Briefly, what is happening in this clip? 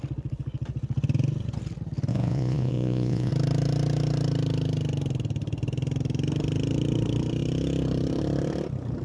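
Motorcycle engine running under load on a steep, rough climb, its pitch rising and falling as the rider works the throttle.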